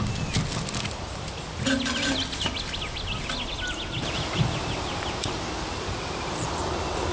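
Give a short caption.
Dry twigs and bracken fern rustling and snapping as they are handled and packed into a small folding metal twig stove.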